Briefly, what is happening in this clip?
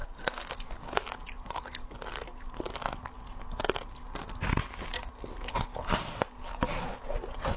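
Foam ice being bitten and chewed: a dense, continuous run of crisp crunches and crackles.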